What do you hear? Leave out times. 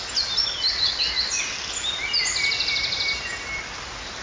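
Steady splashing of a small waterfall trickling over rocks, with a songbird singing three spells of high, rapid trilled phrases.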